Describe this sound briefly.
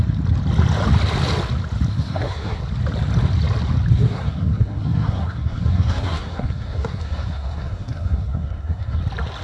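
Small sea waves lapping and washing on a shallow sandy shore.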